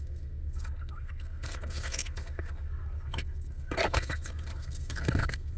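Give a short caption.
Screwdriver and small RC car parts being handled on a workbench: scattered clicks, taps and short scrapes of screws, plastic arms and a carbon fiber chassis plate, over a steady low hum.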